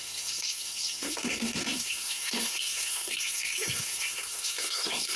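Sliced onions sizzling in hot oil in a non-stick pan, a steady hiss with the scattered knocks and scrapes of a wooden spatula stirring them.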